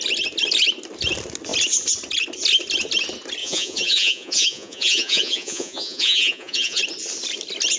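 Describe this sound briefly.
A flock of budgerigars chattering, a steady, dense mix of quick high chirps and twitters.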